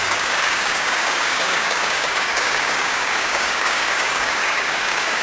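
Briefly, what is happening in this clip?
Concert-hall audience applauding.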